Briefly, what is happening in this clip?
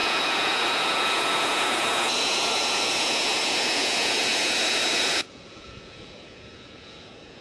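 F-35 Lightning II jet engine.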